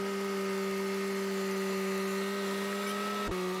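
Tracked skid-steer loader's diesel engine running at steady high throttle, a steady pitched drone. About three and a half seconds in it dips briefly with a low thump, then runs on at a slightly lower pitch.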